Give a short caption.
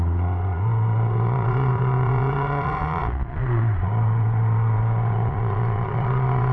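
Classic Mini's A-series engine pulling hard and rising in pitch.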